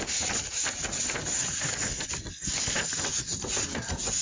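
A paper poster rustling and rubbing against cardboard as it is unrolled and pressed flat by hand, a dense run of irregular scrapes and crinkles.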